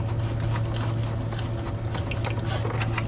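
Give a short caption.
Small clicks and light scraping from a hand screwdriver working a small screw on a circuit board, with fingers handling the board, and a few sharper clicks over a steady low hum.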